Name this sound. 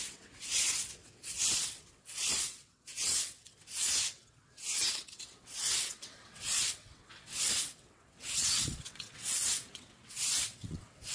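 broom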